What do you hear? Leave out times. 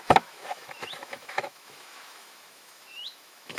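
Steel mug dipping into a shallow pool and water being poured, with irregular splashes, trickles and clinks.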